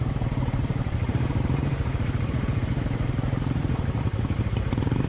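Motorcycle engine running steadily while riding, an even low drone that holds without revving up or down.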